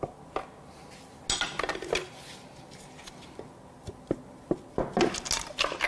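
Metal tools and a cylinder head clinking and knocking as the head is worked loose and lifted off a Cadillac Northstar aluminium V8 block. A cluster of sharp, ringing clinks comes about one and a half seconds in, and several more sharp knocks come near the end.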